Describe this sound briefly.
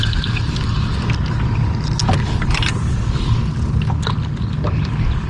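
Fishing-boat ambience on choppy water.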